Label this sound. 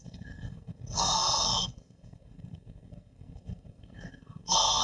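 breathing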